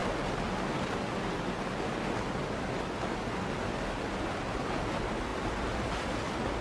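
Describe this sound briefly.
Steady rushing road noise inside a moving car: tyres on a slushy road and the car's running, heard through the dash cam.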